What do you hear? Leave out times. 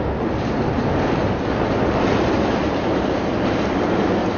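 Heavy rain and wind outside, a steady rushing noise heard from inside a building.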